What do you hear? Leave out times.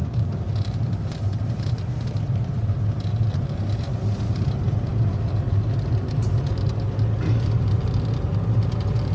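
Car interior noise while driving: the engine and tyres make a steady low hum, with a few sharp clicks and knocks from the road along the way.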